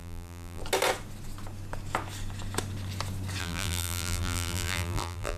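iPhone 7 Plus being pressed into the inner shell of a Spigen Neo Hybrid case: handling taps and clicks, a sharper click about a second in, then a few seconds of rubbing and scraping as the phone is worked into place. A steady low hum runs underneath.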